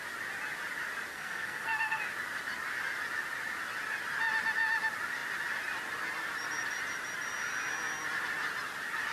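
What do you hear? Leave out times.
A large flock of wild geese calling in the air overhead: a dense, continuous chorus of honking, with a few nearer, louder calls standing out now and then.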